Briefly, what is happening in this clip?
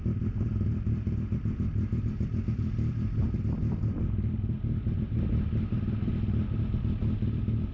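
An engine running steadily at a constant speed, a low even drone with no revving.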